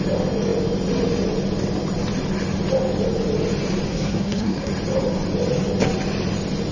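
A steady low machine hum with a hiss behind it, and one short click about five and a half seconds in.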